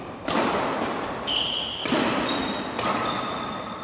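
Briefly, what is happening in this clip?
Badminton rackets striking a shuttlecock in a rally.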